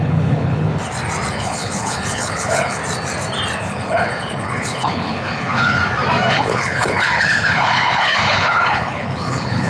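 A rooster crowing, the loudest sound, a drawn-out call about six seconds in. Scattered small bird chirps come before it.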